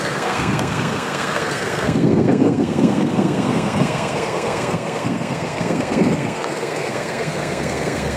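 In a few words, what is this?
rushing noise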